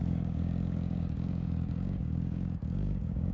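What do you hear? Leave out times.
Yamaha YZF-R6 inline-four sportbike engine being started.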